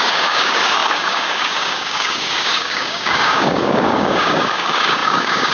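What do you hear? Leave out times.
Wind rushing over the camera's microphone and skis scraping and carving on groomed snow during a fast downhill run on skis: a loud, continuous rushing noise that rises and falls with the turns.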